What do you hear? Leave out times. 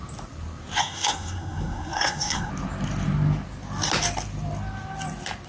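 Small knife slicing an onion over a plastic plate.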